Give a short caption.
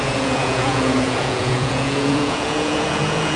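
Vacuum cleaner running, its motor hum drifting slightly up and down in pitch.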